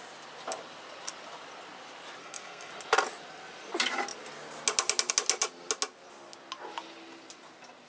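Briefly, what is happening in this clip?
Sharp clicks and knocks of sword parts being handled on a wooden workbench as the wooden handle scales come off the brass-pinned tang.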